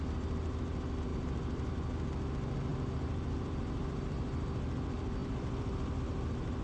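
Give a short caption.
Helicopter in flight heard from inside the cabin: a loud, steady drone of engine and rotor with a deep low rumble and a constant hum.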